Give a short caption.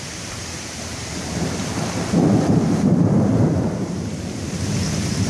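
Rain hissing steadily in a thunderstorm.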